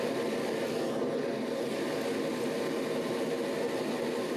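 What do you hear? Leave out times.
Propane gas torch firing into a forge.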